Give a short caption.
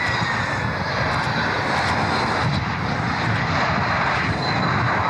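Boeing 737-300's CFM56-3 turbofan engines whining on final approach.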